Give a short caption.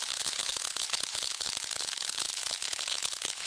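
Ground fountain fireworks spraying sparks.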